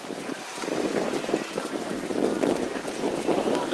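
Outdoor arena ambience: wind buffeting the microphone over a low murmur of distant voices.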